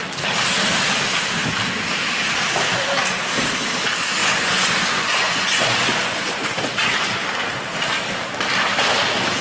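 Ice hockey game in play in a rink: a dense, steady noise of skates and sticks on the ice.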